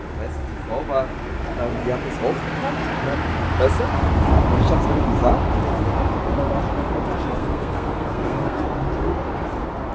Berlin: Vermessungspunkt Friedelstraße / Maybachufer - Klangvermessung Kreuzkölln ::: 10.09.2011 ::: 01:59